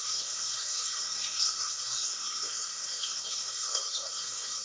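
Chopped onions sizzling in hot oil in an open aluminium pressure cooker: a steady hiss with scattered small crackles.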